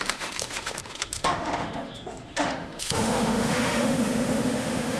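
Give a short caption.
A cat crunching and chewing a raw fish, with many quick, irregular crunches.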